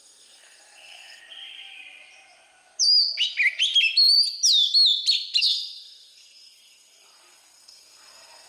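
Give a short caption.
Oriental magpie-robin singing: soft, quiet warbling first.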